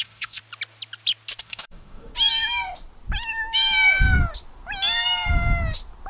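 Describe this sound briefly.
A string of different animal calls.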